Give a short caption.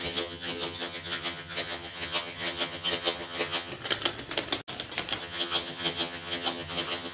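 Twelve-legged Strandbeest-style walking robot made of wooden craft sticks walking, its stick legs and linkages clicking and clattering rapidly against the floor and each other in a dense, continuous patter.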